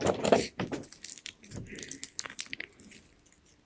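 Small hard plastic pieces handled by hand, a Kinder Surprise toy capsule and its toy: a cluster of clicks and rattles about a quarter second in, then scattered lighter clicks that die away after about three seconds.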